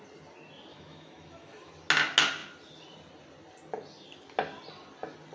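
Ceramic bowl and spoon clinking and knocking against dishware: two sharp knocks about two seconds in, then several lighter taps.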